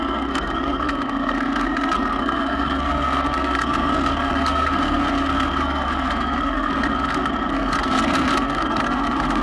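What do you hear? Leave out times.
ATV engine running steadily while the quad creeps over a rocky trail, with scattered knocks through it.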